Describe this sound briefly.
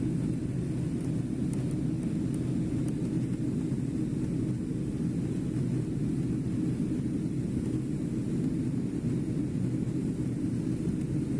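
Steady low rumble of jet engines and rushing air, heard inside the cabin of a Boeing 777-300ER in flight.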